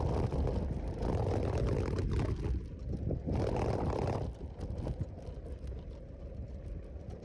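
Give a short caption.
Motorcycle riding over a rough dirt track: the engine running under a continuous low rumble, with frequent irregular knocks, rattles and gravel scrapes as the bike bounces over stones.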